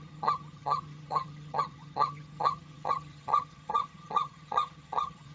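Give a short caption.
White-breasted waterhen (ruak-ruak) calling.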